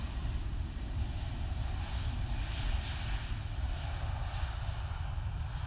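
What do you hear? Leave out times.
Airbus A330-300 jet engines at takeoff thrust on the takeoff roll.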